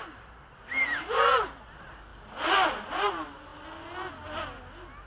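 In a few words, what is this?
quadcopter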